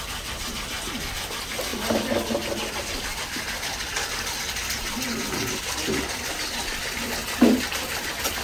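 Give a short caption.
A heavy knife cutting and prying through the crisp roasted skin and ribs of a whole lamb stuffed with pilaf.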